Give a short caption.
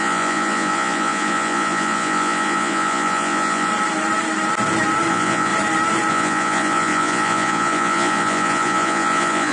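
High-speed blender's motor running steadily, pureeing apple, celery and cucumber with water into juice.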